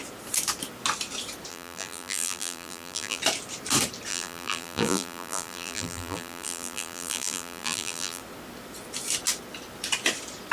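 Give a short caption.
Trading cards being slid into card sleeves and handled on a tabletop.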